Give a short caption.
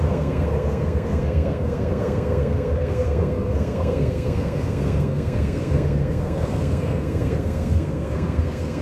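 Berlin U-Bahn train running at speed, heard from inside the passenger car: a steady rumble of wheels on rail with a faint steady whine.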